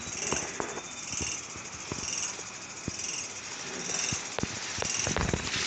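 Crickets chirping in a steady, evenly pulsing rhythm, with a few sharp clicks and crackles as honeycomb is broken and pulled from a wild bee nest by hand, the loudest clicks coming close together near the end.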